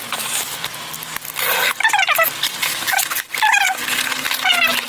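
Hands rummaging in a cardboard shipping box and its packing, rustling and scraping. Mixed in are several short high squeaks that fall in pitch, the first about two seconds in and more near the end.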